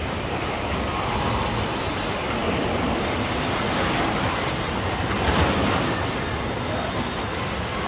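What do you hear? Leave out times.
Sea waves breaking on the shore.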